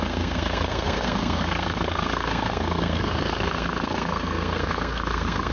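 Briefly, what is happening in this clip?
Helicopter coming in low and landing, its rotor and engine running loud and steady throughout.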